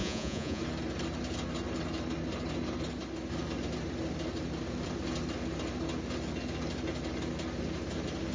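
Jansen GTS-1500E wood chipper running steadily. It is chewing eucalyptus branches at the start and again from near the end, when a louder, harsher rush of chipping rises over the machine's running sound. In between it runs without load.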